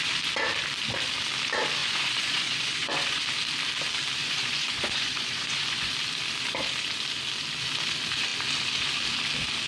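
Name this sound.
stir-frying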